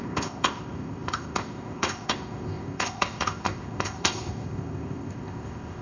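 Range hood push-button controls clicking as the LED light setting is switched: about ten sharp clicks over some four seconds, many in quick pairs, then they stop.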